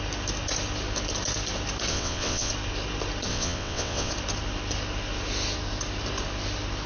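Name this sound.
keyboard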